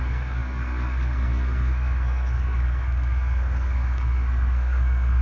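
A steady low hum with a faint hiss over it, growing slightly louder toward the end.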